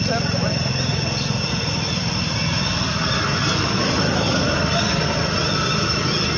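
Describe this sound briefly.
Outdoor ambience.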